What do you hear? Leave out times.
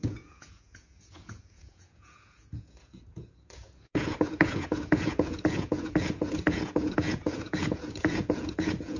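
Long thin wooden rolling pin rolling out kutab dough on a floured wooden board.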